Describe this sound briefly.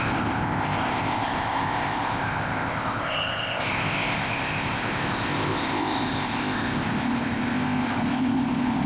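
A string of road vehicles driving past one after another, their engines running as they pull away.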